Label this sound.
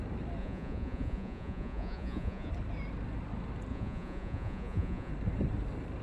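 fireworks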